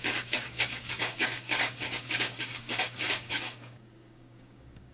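Sliced bell peppers and onions sizzling in a metal sauté pan on a gas burner as the pan is shaken back and forth, a swishing sizzle about four times a second. It stops suddenly about four seconds in.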